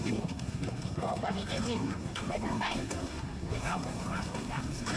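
Open-air market ambience: several people talking faintly in the background over a low bed of noise, with a brief rustle near the end.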